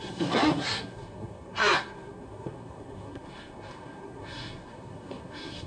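A woman crying: sharp gasping breaths, the loudest a short voiced sob about one and a half seconds in, followed by fainter shaky breaths every second or so.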